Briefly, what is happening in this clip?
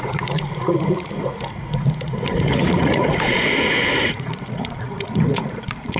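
Scuba regulator exhalations underwater.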